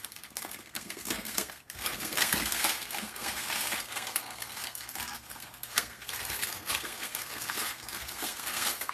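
Plastic courier mailer being slit open with a hobby knife and pulled apart, the plastic crinkling and rustling with many small crackles throughout.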